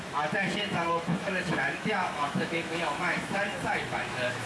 Trafficking package, Sony ECM-MS907, Sony Hi-MD MZ-RH1
New Taipei City, Taiwan